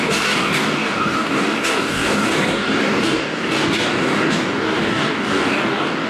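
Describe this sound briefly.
A Bombardier R179 subway train pulling out and running past: its motors whine in steady tones that step up in pitch as it gathers speed.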